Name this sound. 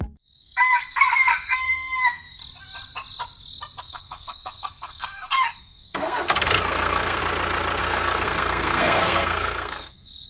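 tractor engine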